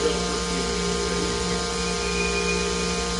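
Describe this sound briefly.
OKK VP400 five-axis vertical machining centre milling a part on its trunnion table.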